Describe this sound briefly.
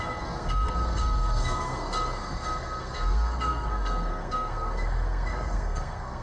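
Prussian T3-type steam tank locomotive moving slowly on its own, hissing steam, with a steady thin whine and a regular light clanking from its running gear.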